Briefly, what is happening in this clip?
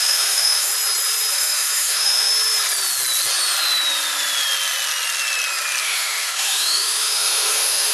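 Angle grinder with a nearly worn-out flap disc grinding the corners of a steel drawbar.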